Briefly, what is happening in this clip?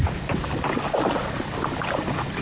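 A hooked bass thrashing and splashing at the surface beside a boat.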